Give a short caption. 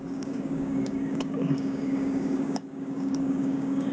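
A steady, even machine hum runs under light, scattered clicks and taps of hand work as filler is pressed into the hull recess around a transducer housing.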